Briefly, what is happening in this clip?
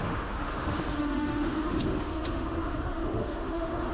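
A motor vehicle's engine running with a continuous low rumble, its pitch rising and falling as it speeds up and slows down.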